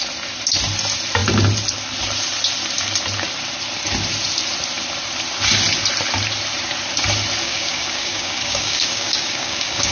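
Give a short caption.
Breaded potato cheese balls deep-frying in hot oil in a wok: a steady sizzle.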